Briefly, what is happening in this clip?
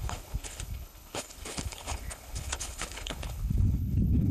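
A landed rohu fish flapping on dry, hard ground, making a quick, irregular run of slaps and knocks.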